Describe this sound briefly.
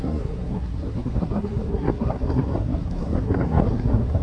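Wind buffeting the microphone.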